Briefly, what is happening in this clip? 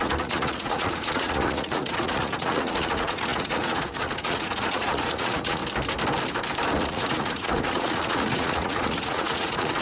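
Torrential rain mixed with hail hitting a car's roof and windshield, heard from inside the car: a loud, dense, unbroken patter of countless impacts.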